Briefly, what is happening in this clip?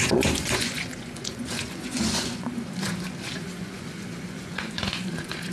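Hot fried onions and mushrooms sizzling as they are tipped from a frying pan onto a plate.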